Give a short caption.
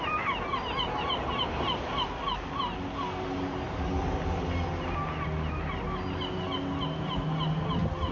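A flock of geese honking in rapid, overlapping calls over a wash of water-like noise.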